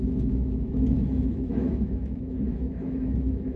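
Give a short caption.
Cabin noise of a KTX high-speed train under way: a steady rumble with a constant low hum running through it.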